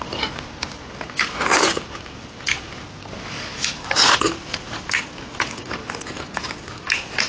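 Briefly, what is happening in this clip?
Close-miked eating sounds: chewing and lip-smacking on pork curry, mustard greens and rice eaten by hand. There are many irregular wet clicks and a handful of longer, wetter bursts.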